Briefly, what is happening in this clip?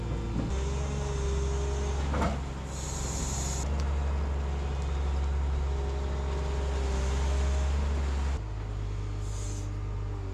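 Heavy loader engine working under load.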